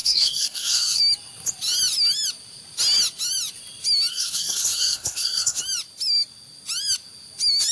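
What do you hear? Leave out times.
Bird-lure recording of sunbird calls.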